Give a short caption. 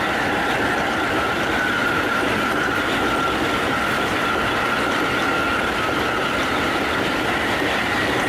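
Tsukuba Express electric commuter train running at speed, heard from inside the car: a loud, steady rumble and rush with a high whine that dips slightly in pitch now and then.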